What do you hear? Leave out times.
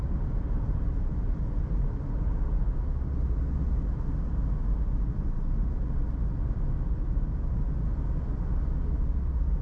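A car driving at a steady speed: a constant low rumble of engine and tyres on the road, with a faint steady whine and no changes.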